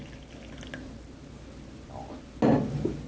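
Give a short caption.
Coffee pouring into a mug.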